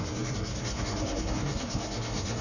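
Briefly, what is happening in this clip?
Pastel pencil rubbing on paper in quick, even strokes, a faint steady scratching.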